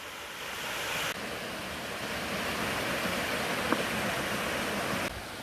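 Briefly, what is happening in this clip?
Mountain-stream water rushing over rocks in small cascades.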